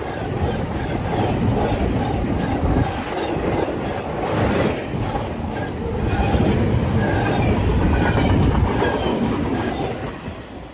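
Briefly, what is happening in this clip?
Freight train cars rolling past close by, their steel wheels clattering and knocking over rail joints.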